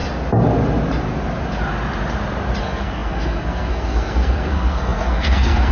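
R42 subway cars of a refuse train pulling out of the station, with a single sharp bang about half a second in. After it comes a low rumble that grows louder as the train gathers speed.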